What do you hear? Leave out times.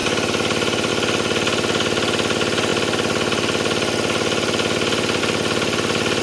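Tractor engine starting.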